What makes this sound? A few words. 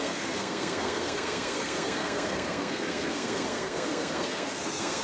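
freight train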